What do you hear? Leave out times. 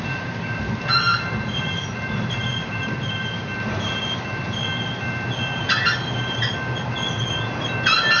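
Double-stack container train's well cars rolling past, with a steady rumble of wheels on the rail.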